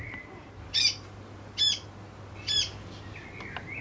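Fledgling great tit calling: three short, high calls evenly spaced a little under a second apart, followed by fainter chirps near the end.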